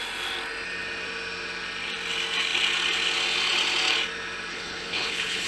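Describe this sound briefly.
Wood lathe running with a turning tool cutting the spinning wood blank: a steady motor hum under a hissing scrape of the cut.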